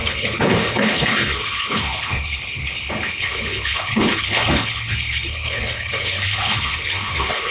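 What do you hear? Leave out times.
A steady hiss.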